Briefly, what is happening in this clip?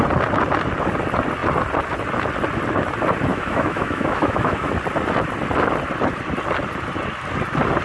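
Wind buffeting the microphone of a bicycle in motion, a steady rough rushing with irregular gusty spikes, over the low rumble of bicycle tyres rolling on asphalt.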